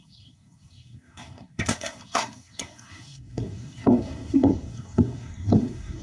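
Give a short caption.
Wooden pestle pounding grain in a wooden mortar: a few scattered knocks.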